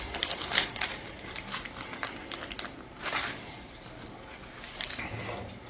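Plastic binder pocket pages crinkling and rustling faintly as trading cards are handled and slid into the sleeves, with scattered small clicks.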